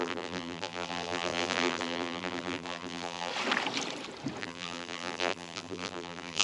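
Water slapping against the hull of a small rigid inflatable boat lying with its engine off, mixed with wind on the microphone, rising and falling unevenly. A few sharp clicks, the clearest about six seconds in.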